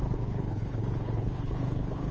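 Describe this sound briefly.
Bajaj Platina 100 cc motorcycle's single-cylinder engine running while riding a rough dirt track.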